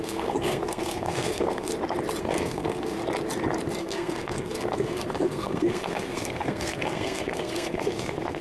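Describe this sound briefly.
Corgi licking crumbs off a plate.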